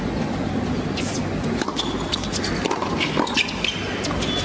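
Tennis doubles rally heard through a TV speaker: several sharp pops of racquets striking the ball, the loudest about two seconds in.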